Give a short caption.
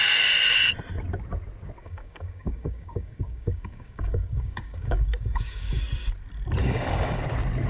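Scuba diver breathing through an Apeks regulator in an OTS Guardian full face mask, underwater.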